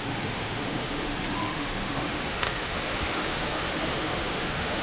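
Shallow stream running over stones, a steady rushing. A single sharp click about two and a half seconds in.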